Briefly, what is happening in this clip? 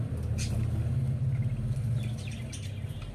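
Budgerigars chirping and squawking in short, irregular calls, over a steady low hum.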